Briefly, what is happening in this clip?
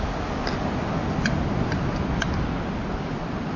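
Steady rush of wind and surf, with a metal utensil clinking a few times against a stainless-steel pot as noodles are lifted out.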